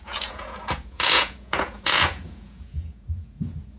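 Plastic fountain pen and its cap being handled and set down on a wooden desk: a string of light knocks and clicks, the loudest a little over a second in and about two seconds in, with a few soft thumps near the end.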